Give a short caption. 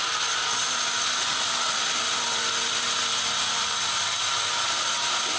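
Band sawmill's blade running and cutting lengthwise through a large log, a steady high hiss with faint steady tones.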